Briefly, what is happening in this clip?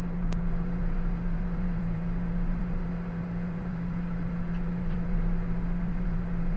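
Fendt combine harvester's diesel engine running steadily while the machine drives along the road, a constant loud drone with a strong steady hum.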